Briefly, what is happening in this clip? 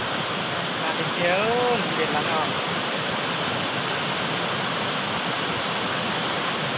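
Shallow, fast-flowing stream rushing steadily around the feet, a continuous even wash of water.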